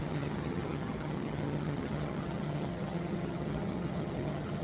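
Steady rush of a small waterfall cascading over river rocks.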